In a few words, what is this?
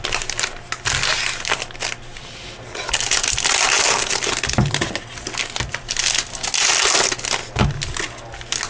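card pack wrapper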